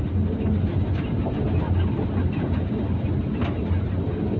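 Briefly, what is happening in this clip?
Diesel locomotive running along the line, heard from its cab: a steady low engine drone with scattered clicks of the wheels over the rails.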